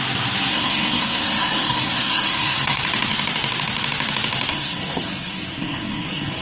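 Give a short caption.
A steady hiss.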